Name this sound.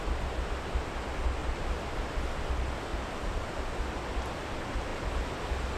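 spillway water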